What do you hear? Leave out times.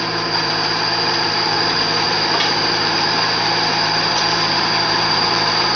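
Small diesel compact tractor running steadily under load as it drags a levelling board through a flooded rice paddy on cage wheels.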